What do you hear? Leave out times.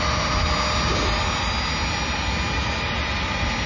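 Electric heat gun running steadily, its fan giving an even rushing blow with a faint steady whine, as it heats PVC pipe to soften it for bending.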